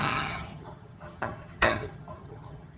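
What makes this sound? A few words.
sigh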